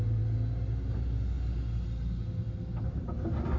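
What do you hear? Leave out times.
Excavator digging a trench in clay: its diesel engine runs with a steady low rumble while the hydraulics work the boom and bucket, a whine under it shifting in pitch as the arm moves.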